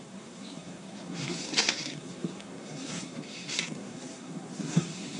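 Fly line being stripped in through the rod guides by hand in short pulls, each pull a brief hiss, the loudest about one and a half seconds in. A sharp tap about four and a half seconds in.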